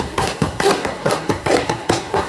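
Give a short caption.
Several people clapping their hands in a quick, steady rhythm, as in a Gulf-style dance clap.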